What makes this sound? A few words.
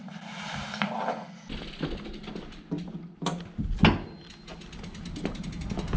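bicycle freewheel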